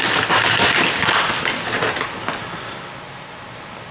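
Plastic bag of shredded mozzarella crinkling as a hand reaches in and sprinkles cheese: a cluster of crackly rustles in the first two and a half seconds that dies away.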